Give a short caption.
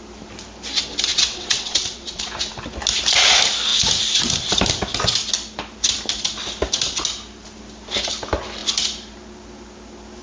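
A corgi's claws clicking and tapping quickly on a hardwood floor as it dances excitedly around its food bowl waiting for supper, in bursts of rapid patter broken by short pauses.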